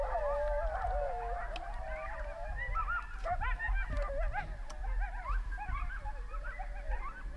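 Coyotes calling: a long wavering howl that ends about half a second in, then a chorus of quick rising-and-falling yips that dies away near the end.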